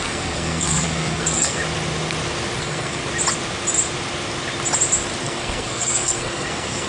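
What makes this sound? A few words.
cardinal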